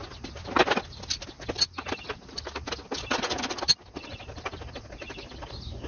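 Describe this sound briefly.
Metal hand tools working on a scooter's front end, heard as three bursts of quick metallic clicking and rattling.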